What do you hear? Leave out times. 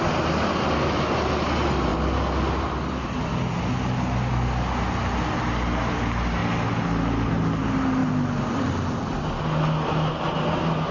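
City street traffic.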